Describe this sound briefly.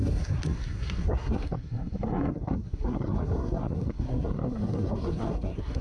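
Wind buffeting the microphone over waves splashing against the jetty rocks, with many short irregular splashes.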